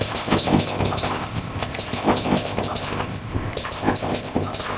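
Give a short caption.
Automatic cartoning machine running.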